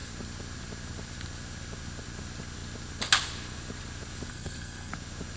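Steady low hum and hiss, with one short, sharp crack a little past halfway.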